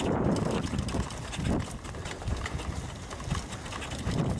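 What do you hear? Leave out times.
Downhill mountain bike ridden fast down a dirt forest trail: tyres rumbling over the ground, the bike clattering and knocking over bumps, with rushing wind on the microphone.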